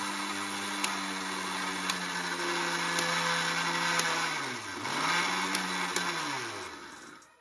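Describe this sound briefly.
Electric mixer grinder (mixie) grinding dried eggshells into powder.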